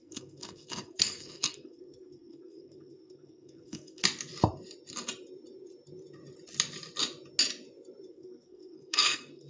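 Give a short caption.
Kitchen knife dicing an onion on a cutting board: irregular strokes of the blade tapping the board, coming in bunches with short pauses between. A steady low hum runs underneath.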